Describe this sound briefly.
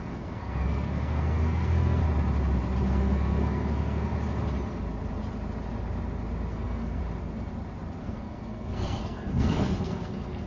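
Scania OmniCity CN94UB bus heard from inside the passenger saloon while driving.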